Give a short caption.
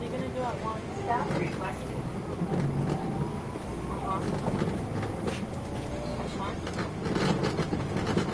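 Inside a moving 2010 NABI 416.15 40-foot suburban bus: the Cummins ISL9 diesel engine and road noise run steadily.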